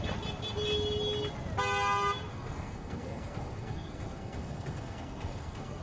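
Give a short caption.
Busy street traffic: engines of auto-rickshaws, scooters and cars running in slow, congested traffic. Vehicle horns honk again and again over it, some single toots and some quick runs of beeps, with several horns overlapping at times.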